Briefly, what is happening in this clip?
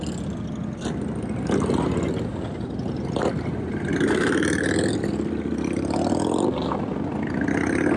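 Harley-Davidson V-twin motorcycles running and revving at low speed, the engine sound swelling and fading several times as bikes go by.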